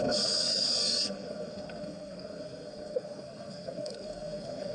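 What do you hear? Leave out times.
Scuba diver breathing through a regulator underwater.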